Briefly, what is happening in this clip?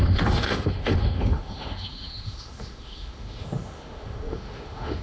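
Bicycle towing a loaded-frame camper trailer over ramps and bumps: the trailer's wheels and frame rattle and thump in several bursts.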